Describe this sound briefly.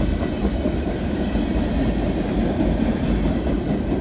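A BNSF manifest freight train's boxcars and covered hoppers rolling past close by: a steady, loud rumble of steel wheels on rail with clacking over rail joints, and a high wheel squeal that comes and goes.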